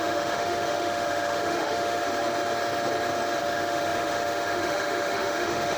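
Steady machine hum holding two steady tones over a hiss, cutting off suddenly near the end.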